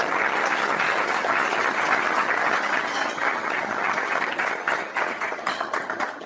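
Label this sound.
applause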